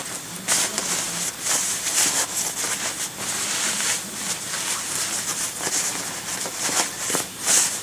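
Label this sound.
plastic rustling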